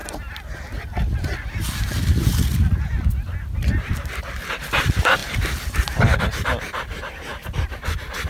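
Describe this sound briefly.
Alaskan malamute panting, over an uneven low rumble.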